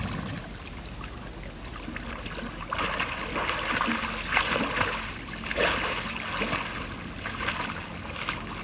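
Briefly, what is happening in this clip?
Irregular splashing and sloshing of water from a person swimming and wading in a river, with a few sharp clicks.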